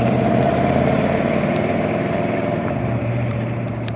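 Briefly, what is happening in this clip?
1995 GMC Yukon's 5.7-litre V8 idling steadily, heard from behind at the exhaust.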